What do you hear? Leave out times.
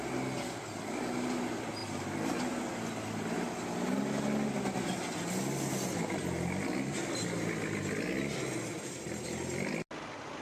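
Loaded REO 6x6 army truck's engine running under load as it drives on a dirt track, its pitch rising and falling.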